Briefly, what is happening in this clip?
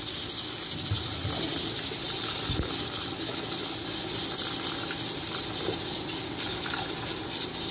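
Hot water poured in a steady stream into a steel cooking pot of meat and onions, splashing.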